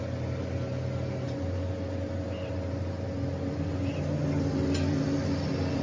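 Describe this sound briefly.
A machine running steadily: a low hum with a constant whine, and a few light clicks and clinks.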